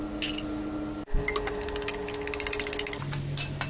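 A single sharp thump about a second in, then a wire whisk beating an egg in a china bowl: quick, even clicking of the wires against the bowl, about a dozen strokes a second, for just under two seconds.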